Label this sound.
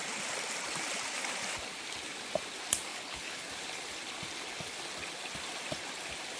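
water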